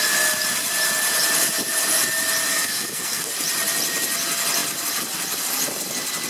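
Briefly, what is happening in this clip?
Small intermeshing twin-rotor helicopter running on the pad with its rotors turning: a steady engine whine with a rushing noise.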